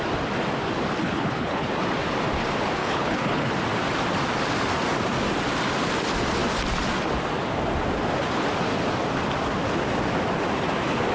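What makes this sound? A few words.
river rapids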